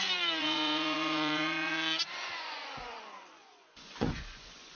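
Chainsaw running at high revs, then the throttle is let off and the engine winds down and fades over a second or two. A few wooden knocks and clunks near the end.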